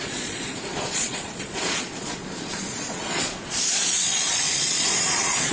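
Breath blown by mouth through the valve of an inflatable vinyl tiger pool toy, heard as a breathy hiss. After a few short puffs, one long blow starts about four seconds in and lasts about two seconds; after a quick pause for breath the next blow begins near the end.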